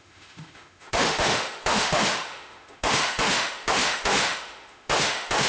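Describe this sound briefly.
Pistol shots fired in a practical shooting course of fire.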